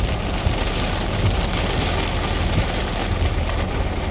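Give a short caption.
Rain falling on a car's roof and windshield, heard from inside the cabin, over the low rumble of the car driving slowly on a dirt road.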